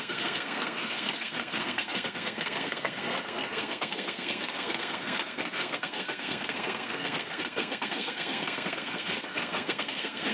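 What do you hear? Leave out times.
Passenger coaches of a diesel-hauled Pakistan Railways express passing at speed close by: a steady, loud rush of wheels on rail, with rapid clicking as the wheels run over the rail joints.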